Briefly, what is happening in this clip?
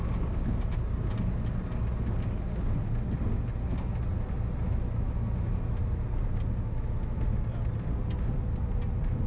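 Piston engine of a single-engine high-wing light plane, heard inside the cabin as a steady drone during the approach and landing.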